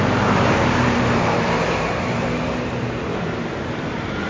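A motor vehicle's engine running close by, with a low steady hum under a wash of road noise, loudest about a second in and then slowly fading.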